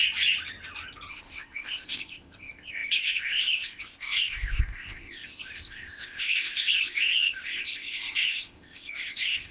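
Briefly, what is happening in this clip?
A flock of small songbirds chirping and twittering at once, many quick overlapping calls without a break.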